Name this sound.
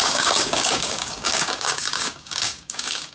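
foil wrapper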